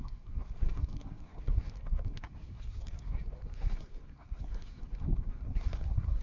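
Kayak paddle strokes in calm sea water, with splashes and drips from the double-bladed paddle, over low, uneven wind noise on the microphone.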